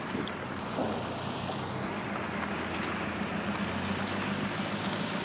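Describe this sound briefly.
Steady outdoor street noise with a car driving past through puddles and indistinct talking.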